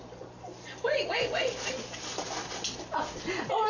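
Indistinct women's voices and laughter, with a single short click about three seconds in.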